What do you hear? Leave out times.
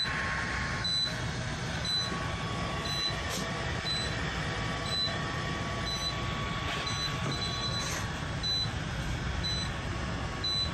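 A Class 4 therapy laser gives off evenly repeating faint beeps while it runs.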